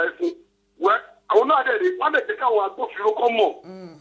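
A person talking in short phrases with brief pauses; the voice sounds narrow, like a phone line, over a faint steady hum.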